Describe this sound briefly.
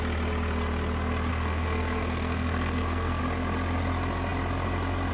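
Swaraj 744 FE tractor's three-cylinder 3136 cc diesel engine running steadily under load as it pulls a nine-tine cultivator through the soil.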